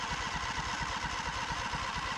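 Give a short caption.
John Deere LA140 riding mower's V-twin engine starting from cold.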